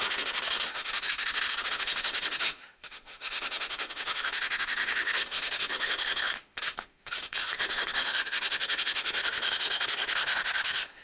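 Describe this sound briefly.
Sandpaper rubbing on a turned ash workpiece.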